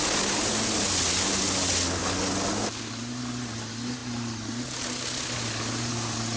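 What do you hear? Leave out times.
Sherp all-terrain vehicle's diesel engine running as it drives.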